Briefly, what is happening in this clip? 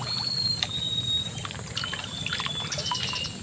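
Soft sloshing, trickling and small splashes of water stirred by hands and body working a fishing line while wading chest-deep. Short, faint, high whistles sound now and then in the background.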